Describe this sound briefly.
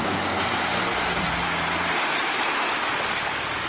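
Nissan off-road 4x4 driving through a deep muddy pool, its tyres churning and splashing water over the steady run of the engine.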